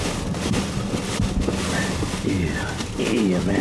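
Paper fast-food bag rustling and crinkling as food is unpacked, with two light knocks in the first half. A man's voice starts low near the end.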